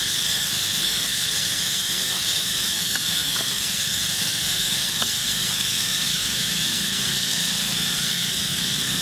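Steady, even drone of an insect chorus, high-pitched and unbroken, with a few faint ticks.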